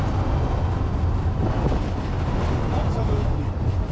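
Steady low rumble of road and wind noise while riding in an open tuk-tuk over cobblestone streets, with faint voices near the end.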